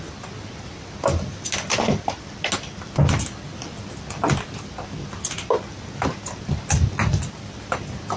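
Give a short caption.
A kitten at play: faint, scattered rustles and light taps from a crumpled paper-like sheet and a swinging hanging toy, coming in short clusters.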